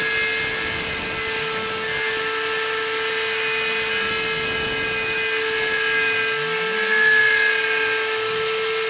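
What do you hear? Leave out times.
Homemade CNC machine cutting a wooden sign: the spindle runs with a steady high whine as the bit cuts the board. Beneath it, low tones glide up and down over and over as the machine's axes speed up and slow down.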